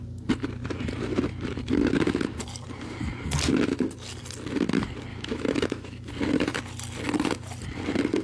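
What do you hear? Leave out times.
Refrozen powdery ice being chewed.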